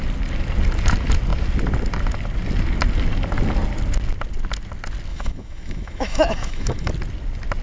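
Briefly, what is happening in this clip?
Bicycle tyres rolling over a crushed-stone path, crackling and crunching, with wind rumbling on the microphone.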